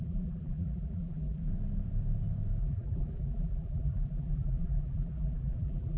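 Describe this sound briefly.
A sports car's engine and exhaust droning at a steady cruising speed on the oval, heard from the car's rear deck, with wind rumbling on the microphone.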